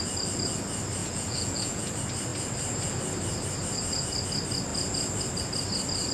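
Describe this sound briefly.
Night insects trilling: one steady high trill.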